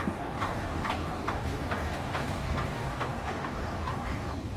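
Light, regular clicking steps across a flagstone patio, about two to three a second, over a steady low outdoor rumble.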